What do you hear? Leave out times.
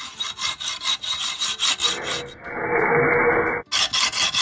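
Hacksaw cutting through a grade 5 steel bolt held in a bench vise, its blade lightly oiled.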